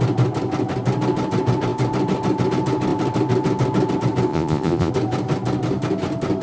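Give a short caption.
CNY portable computerized embroidery machine stitching a design in its hoop: a rapid, steady needle chatter with a motor whine that steps up and down in pitch as the hoop moves. It runs smoothly, without trouble, after its repair.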